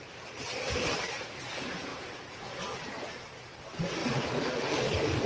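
Steady rushing noise of typhoon rain and wind, sounding like surf, with a few soft knocks.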